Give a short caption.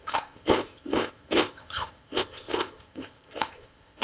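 Close-miked biting and chewing of dry, crumbly reddish-brown chunks: many sharp crunches in quick succession.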